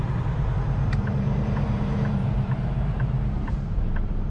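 Kenworth T680 truck engine running at low speed, heard from inside the cab as a steady low hum. A light tick repeats about twice a second from about a second in.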